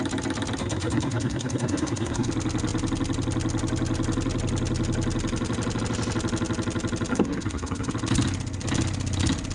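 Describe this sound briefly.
Small home-built wobbler (oscillating-cylinder) engine running on compressed air, a fast, even chuffing with a hiss.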